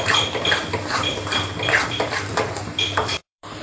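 Wooden spatula scraping and stirring a thick singhara flour, milk and sugar mixture in a metal kadhai, in rhythmic strokes of about two to three a second. The sound cuts off abruptly about three and a half seconds in.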